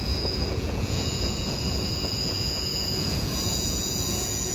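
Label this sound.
freight train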